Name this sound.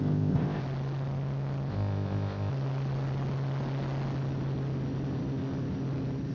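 aircraft propeller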